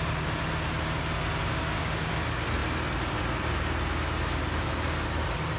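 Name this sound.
tractor engine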